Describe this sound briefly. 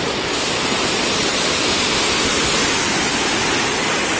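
Rushing, churning water of a tidal bore wave surging up a river, a loud steady noise that shifts in character at each cut.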